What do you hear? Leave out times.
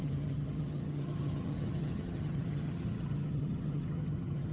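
A procession of mixed motorcycles (cruisers, heavy touring bikes, sport bikes and a scooter) riding past one after another at low speed. Their engines make a continuous mix, with single bikes' engine notes rising and falling as they pass.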